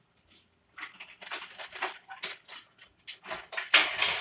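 Kitchen utensils and dishes being handled: a quick run of clatters starting about a second in, loudest near the end.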